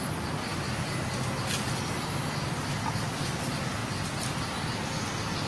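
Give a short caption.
Forest-floor ambience: a steady low background hum with faint, short high-pitched bird chirps now and then and a few soft clicks.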